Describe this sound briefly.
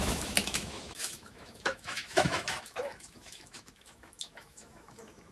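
Chickens drinking from a rubber bucket of water: beaks dip and tap at the water and bucket, with small splashes and drips.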